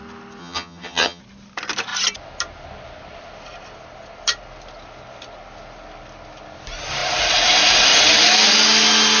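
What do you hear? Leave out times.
Belt grinder grinding the bevel of a steel damascus knife blade held in an angled jig. A few sharp clicks come first.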